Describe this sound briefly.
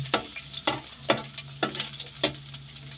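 Garlic and onion sizzling in oil in a frying pan.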